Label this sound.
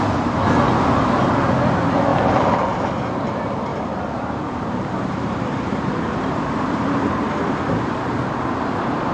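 traffic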